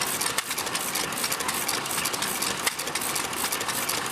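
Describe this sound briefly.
Massey Harris 3 hp hit-and-miss stationary engine running, with an even, rapid beat of firing and mechanical clatter.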